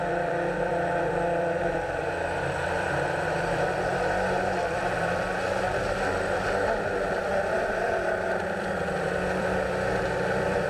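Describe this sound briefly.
DJI Phantom quadcopter's electric motors and propellers whirring steadily in flight, the whine shifting slightly in pitch as it manoeuvres.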